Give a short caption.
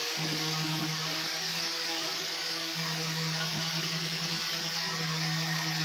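Handheld electric sander running steadily on the cabinet's side panel, with a constant motor hum.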